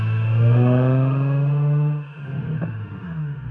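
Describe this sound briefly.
Infiniti G35 sedan's V6 engine accelerating away.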